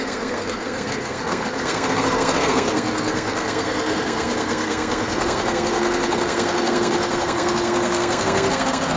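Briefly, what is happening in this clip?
A 12-needle HSW Kartoos computerized embroidery machine stitching, a fast continuous needle chatter with a motor tone that steps up and down in pitch a few times.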